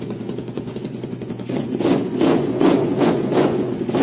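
Yamaha Vega four-stroke single-cylinder engine in a Honda Win, running on a newly fitted PE26 carburettor: it idles steadily, then a little before halfway the throttle is blipped in quick short revs, about two or three a second. The owner finds it runs well without any carburettor adjustment.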